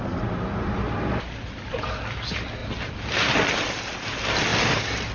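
Handling noise: a single sharp knock about three seconds in, followed by a second or so of rustling, over a low steady hum.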